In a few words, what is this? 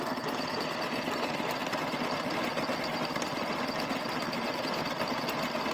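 milling machine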